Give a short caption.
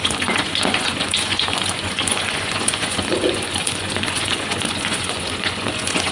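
Pieces of ulen, pounded glutinous rice cake, sizzling and crackling steadily as they deep-fry in hot oil in a wok, with many small sharp pops. A metal spatula now and then nudges and scrapes the pieces in the pan.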